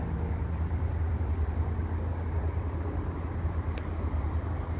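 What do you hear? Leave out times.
Steady low outdoor rumble.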